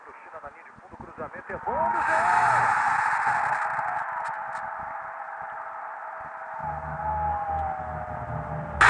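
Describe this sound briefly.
A Brazilian TV football commentator's long drawn-out "goooool" cry.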